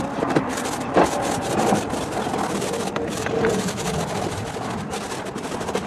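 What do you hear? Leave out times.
Small foam paint roller rolling primer onto a boat's floor, a soft rasping swish, with several sharp clicks and knocks from the roller and its wire frame against the deck.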